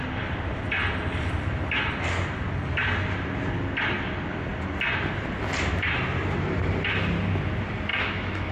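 Footsteps on a concrete sidewalk, a regular step about once a second with softer ones between, over a steady low hum of city street traffic.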